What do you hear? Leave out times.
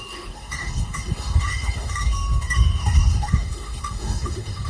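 Bells on a grazing flock of sheep and goats clinking and ringing as the animals move, several bells of different pitch at once.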